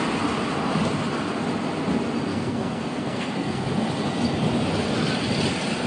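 Small open-air tourist train running along its elevated steel track, a steady rumble and rattle of its wheels on the rails.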